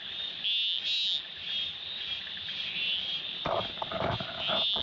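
Frogs calling at night: short, pulsed high-pitched calls, the loudest twice about a second in and again near the end, over a steady high-pitched frog or insect chorus. A few short knocks come about three-quarters of the way through.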